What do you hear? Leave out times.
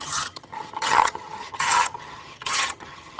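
Socket ratchet clicking on its back-swings as bash-guard bolts are tightened by hand, in a run of short ratcheting strokes. A few faint strokes come first.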